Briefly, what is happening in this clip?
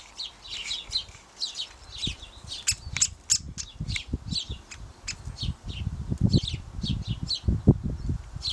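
Birds chirping: quick runs of short, high calls throughout.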